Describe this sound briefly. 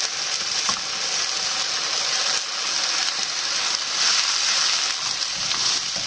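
Tomato and blended black bean soup base sizzling in a hot non-stick wok as a wooden spoon stirs it, with soft scrapes of the spoon through the thick mixture.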